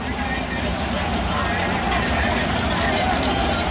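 Drag cars' engines running at the starting line, a steady low rumble, under the chatter of a large crowd.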